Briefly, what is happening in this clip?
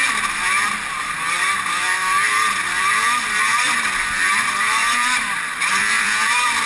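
Ski-Doo Formula Z 670 snowmobile's two-stroke twin-cylinder engine running under way, its revs rising and falling again and again as the throttle is worked.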